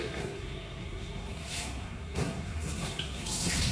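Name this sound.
water tap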